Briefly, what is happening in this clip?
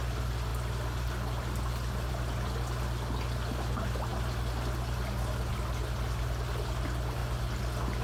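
Steady trickle of water running into a koi pond over a low, steady hum, with scattered small splashes as koi churn the surface, feeding from a hand.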